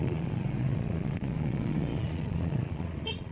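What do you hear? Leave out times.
Riding a motorcycle through town traffic: a steady rumble of the engine and wind, with other vehicles passing and occasional short horn toots.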